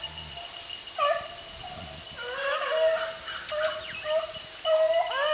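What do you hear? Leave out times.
Beagle pack baying on a running trail.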